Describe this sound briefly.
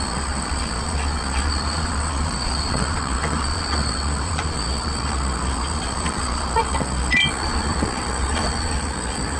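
Insects trilling steadily as one thin high-pitched drone over a faint low rumble.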